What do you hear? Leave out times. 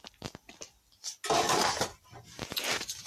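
Rustling and small clicks of trading cards being handled and put back into their box.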